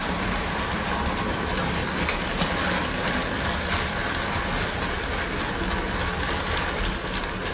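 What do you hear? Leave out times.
Model train running: two Piko BR 189 electric locomotives hauling heavily loaded freight wagons, a steady whirr of motors and rolling wheels with a continuous patter of small clicks from the wheels on the track.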